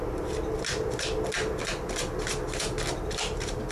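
Tarot cards being shuffled by hand: a run of quick, even brushing strokes, about three a second, starting about a second in.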